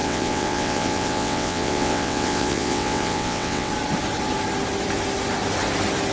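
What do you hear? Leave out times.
2004 Officina Meccanica hot melt lamination machine running: a steady mechanical hum from its electric gear motors and rollers, with two steady tones over an even noise.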